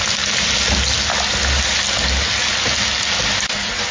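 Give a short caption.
Potato cubes deep-frying in hot oil.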